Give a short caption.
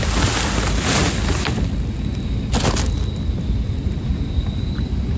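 Plastic trash bags rustling and crinkling as gloved hands dig through them, with low rumbling and scattered clicks from handling.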